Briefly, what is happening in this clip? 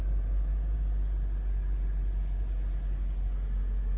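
BMW 8 Series (E31) engine idling steadily, a low even hum heard from inside the cabin.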